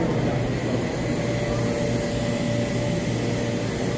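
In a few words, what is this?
machinery hum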